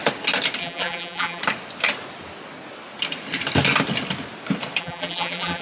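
Light clicks and clatters of makeup brushes and other small items being sorted through by hand in a search for a brush, a quick run of knocks with a short pause about halfway through.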